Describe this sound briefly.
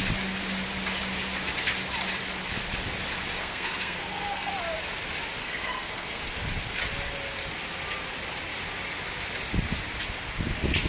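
Heavy thunderstorm downpour, a steady hiss of rain falling on roofs, cars and street.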